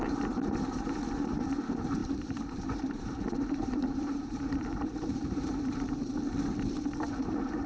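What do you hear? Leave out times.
Wind noise on the microphone of a mountain bike riding downhill on a dirt forest trail, with tyres rolling over dry leaves and many small knocks and rattles from the bike over bumps.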